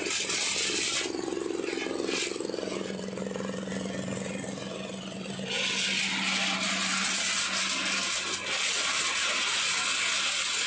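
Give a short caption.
Areca nut husking machine running, driven by a small diesel engine: a steady engine hum under a loud scraping, rushing rattle of dry areca nuts being stripped of their husks. The scraping swells and eases several times as loads of nuts pass through.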